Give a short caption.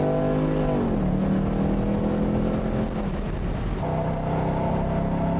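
Cammed HSV VE Maloo V8, heard from inside the cabin, pulling hard on track.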